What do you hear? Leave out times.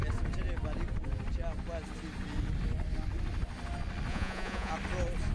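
Light turbine helicopter flying in and landing: a steady rotor beat under a thin, high turbine whine.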